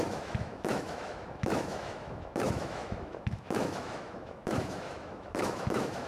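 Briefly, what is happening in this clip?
Zeus Fireworks Icon 209-shot compound firework cake firing.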